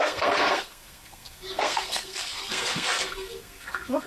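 Thin black plastic garbage bag rustling and crinkling in several bursts as hands rummage through it, with hard plastic toy figures knocking together inside.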